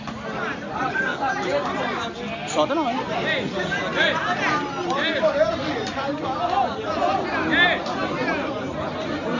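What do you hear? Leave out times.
Several people talking over one another in loose, overlapping chatter, with voices calling out now and then.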